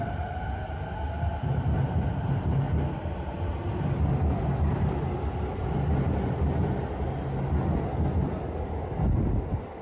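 Toei Shinjuku Line electric train pulling out of an underground station, its cars running past with a rhythmic low rumble and rattle. A heavier rumble comes about eight and a half seconds in, then the sound fades as the last car leaves.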